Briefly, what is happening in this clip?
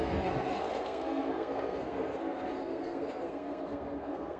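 A pack of NASCAR stock cars running by together, their V8 engines making a steady, layered drone.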